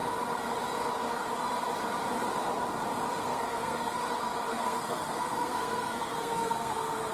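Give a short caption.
South Western Railway electric multiple unit passing through a station at speed.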